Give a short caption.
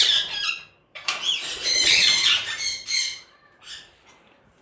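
Ringneck parakeets squawking in repeated bouts of harsh, rapidly pulsing screeches, about seven bouts. Between them there are rustling and cage-handling noises.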